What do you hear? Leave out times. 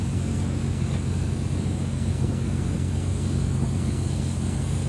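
Steady, loud low drone of heavy machinery running, unchanging throughout.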